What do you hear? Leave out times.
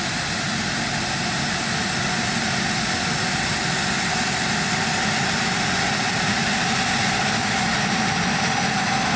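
JetCat PHT3 turboshaft turbine of a quarter-scale RC helicopter running on the ground with the main rotor turning slowly.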